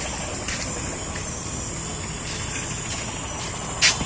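Crickets trilling steadily, one constant high-pitched note over low background noise, with a few faint clicks.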